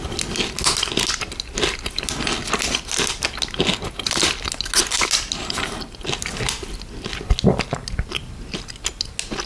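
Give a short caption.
Close, faint chewing of a Nestlé Lion chocolate bar (wafer, caramel and crisped cereal): many small irregular crunches.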